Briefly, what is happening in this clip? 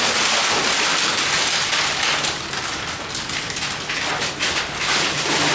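Long cardboard shipping box in plastic wrap rustling and scraping as it is lifted and carried.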